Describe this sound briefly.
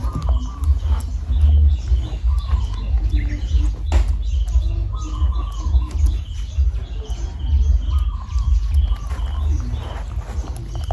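Chickens clucking and calling.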